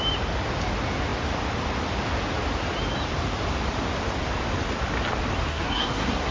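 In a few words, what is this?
ambient noise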